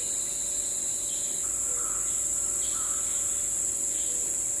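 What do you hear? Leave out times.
Dense chorus of insects: a steady high-pitched drone.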